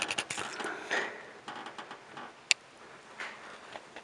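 Light clicks and rustling, thickest in the first second or so, with one sharp click a little before three seconds in.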